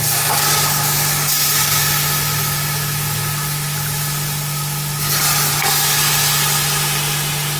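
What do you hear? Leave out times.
Mutton pieces sizzling as they go into a hot pot.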